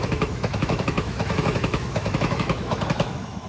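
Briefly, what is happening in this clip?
WDP4D diesel locomotive passing at speed.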